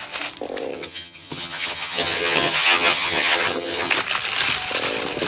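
Plastic packaging being crumpled and crinkled by hand, growing busier and louder about one and a half seconds in.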